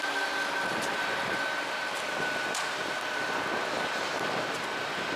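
Steady distant traffic noise, with a thin high whine held throughout and a single sharp click about two and a half seconds in.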